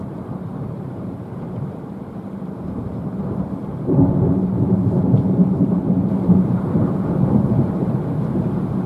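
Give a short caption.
Thunder.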